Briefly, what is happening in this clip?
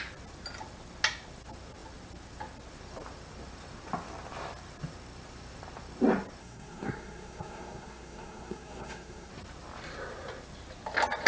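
Metal engine parts clinking and tapping as push rods and a rocker arm assembly are handled and fitted on a 1500cc air-cooled VW engine. The clicks come scattered.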